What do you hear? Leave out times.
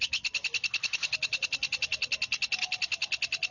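Walang kecek katydid stridulating: a loud, steady, high-pitched buzzing trill of very fast, even pulses.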